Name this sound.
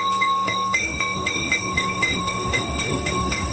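train horn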